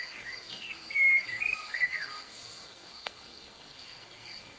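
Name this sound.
songbird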